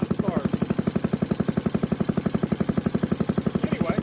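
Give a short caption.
1913 Evinrude rowboat motor's single-cylinder two-stroke engine running steadily at a fast, even firing beat on buzz-coil ignition, now firing reliably on its newly made piston ring.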